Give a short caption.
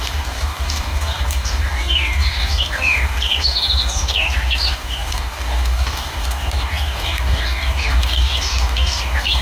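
Several songbirds singing, many short chirps and trills throughout, over a low steady rumble.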